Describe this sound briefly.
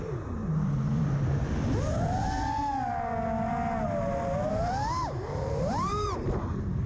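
FPV quadcopter's electric motors whining, the pitch sweeping up and down with the throttle and dropping away sharply several times as the throttle is cut, over a low rush of wind on the onboard microphone.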